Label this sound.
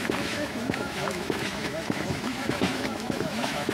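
footsteps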